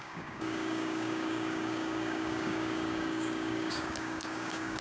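A steady low machine hum starts about half a second in and continues. From about four seconds in it is joined by a toddler's quick footsteps on the planks of a wooden footbridge.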